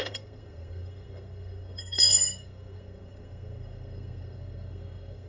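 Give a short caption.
A few light metallic clicks.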